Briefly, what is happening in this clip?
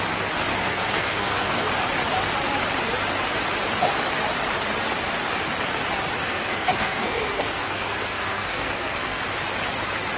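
Steady rain.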